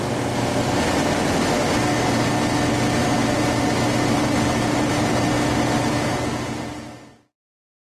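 Waterjet cutter cutting a composite panel: a steady hiss over a low hum. It fades out near the end.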